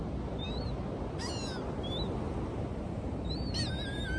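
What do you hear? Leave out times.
Gulls calling again and again in short cries, several falling in pitch, over a steady rush of wind and surf.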